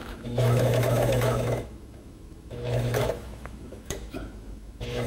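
Sewing machine stitching through fabric in three short bursts, creeping up to a corner of the seam, with a single click between the second and third bursts.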